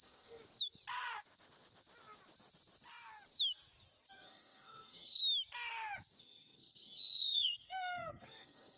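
Loud, piercing whistling, a pigeon flier's call to the flock circling overhead. About five long blasts are held at one high pitch, and most drop in pitch as they end. Short falling chirps come between them, near the middle and the end.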